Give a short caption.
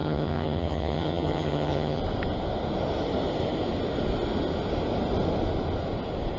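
Ocean surf breaking and washing over a rock ledge, a steady rushing wash, with wind buffeting the microphone.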